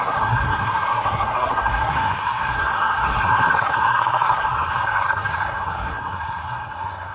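Fast-warbling siren, growing louder to a peak about three and a half seconds in and then fading. A lower tone slides downward about once a second underneath it.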